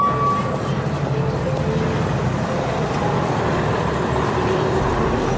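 City road traffic: vehicles passing with a steady rumble and tyre hiss, and a brief high-pitched tone in the first second.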